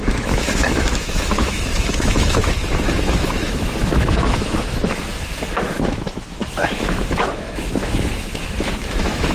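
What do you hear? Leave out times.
Mountain bike riding fast down a dirt forest trail: tyres running over loose dirt, pine needles and roots, with the bike rattling and knocking over bumps throughout and a low rumble underneath.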